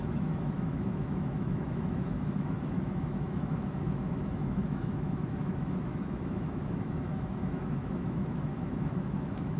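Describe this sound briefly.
Steady in-flight noise on an airliner flight deck: a dense rushing drone of airflow and engines, heaviest in the low range.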